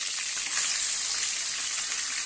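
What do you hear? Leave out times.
Small boneless chicken pieces sizzling in hot oil in a steel pan as they are dropped in by hand.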